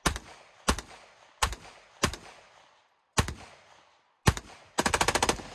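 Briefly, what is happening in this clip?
Rifle gunshots fired at a pickup truck.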